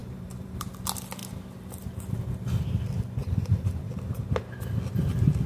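Close-miked chewing and crunching of fresh lettuce salad, with small crisp clicks of the mouth. A low rumble builds from about halfway through and grows louder toward the end.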